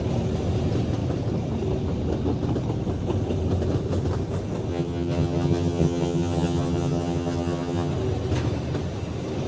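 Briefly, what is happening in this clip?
Freight train cars (covered hoppers and tank cars) rolling past close by: a steady rumble of steel wheels on the rails with clattering over the rail joints.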